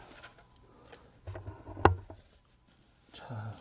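Close handling noises: brief rustles and knocks, with one sharp click about two seconds in that is the loudest sound.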